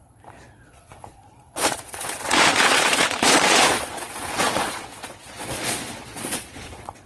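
Footsteps crunching and rustling through dry fallen banana leaves, starting about two seconds in, in uneven loud surges that ease off near the end.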